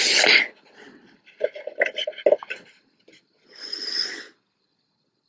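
Hands rubbing and pressing glued fabric down onto a painted box: soft scratchy rustles and a few light clicks in three short spells, the last about two thirds of the way in.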